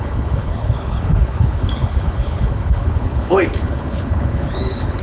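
Steady low rumble of outdoor background noise, with a brief voice-like glide about three and a half seconds in and a short high chirp near five seconds.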